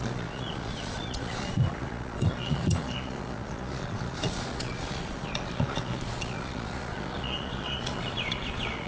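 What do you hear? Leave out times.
Metal hand tools and small parts of a Solex 34 PICT-3 carburettor clicking and clinking as it is taken apart by hand.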